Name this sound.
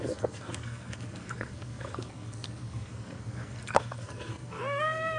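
dog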